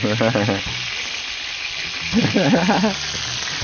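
Steady sizzling of chicken pieces frying in a cast-iron pot, with a man's voice calling out twice over it.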